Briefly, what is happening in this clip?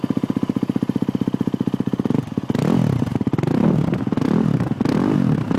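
KTM 350 SX-F four-stroke single-cylinder motocross engine firing up on its first start and settling into a steady idle.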